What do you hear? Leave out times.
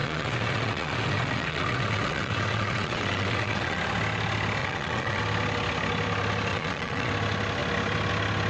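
Swaraj tractor's diesel engine running at a steady throttle while driving, with an even, regular throb.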